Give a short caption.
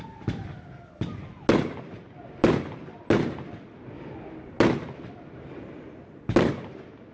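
Fireworks cake (Vulcan/Linders Grand Cake, 20–50 mm calibre) firing.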